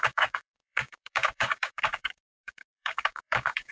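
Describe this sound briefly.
Typing on a computer keyboard.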